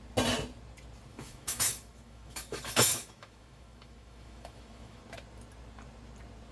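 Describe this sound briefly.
Glass pot lid clattering and clinking against a metal cooking pot as it is handled and lifted off.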